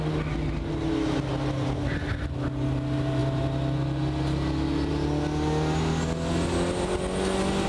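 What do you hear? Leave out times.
Mitsubishi Evo 8 race car's turbocharged four-cylinder engine heard inside the cabin at speed on track, its pitch climbing under acceleration and dropping off for corners.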